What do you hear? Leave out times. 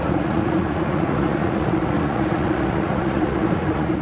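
Boeing 747-400 jet engines running at taxi power.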